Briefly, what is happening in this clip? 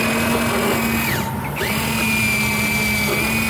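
Electric motor and gearbox of a scale RC crawler truck whining steadily as it crawls over dirt and roots.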